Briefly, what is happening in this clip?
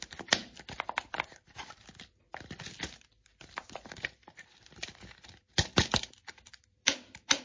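Hard plastic toy egg shells and a clear plastic capsule handled and pried apart by hand: irregular sharp clicks and knocks, with crinkling of plastic wrap in between.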